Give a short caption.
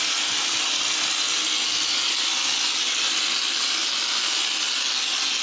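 Hopper texture spray gun blowing compressed air as it sprays a textured concrete-look coating onto a wall: a loud, steady hiss with no break.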